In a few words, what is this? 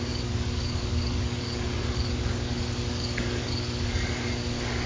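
insect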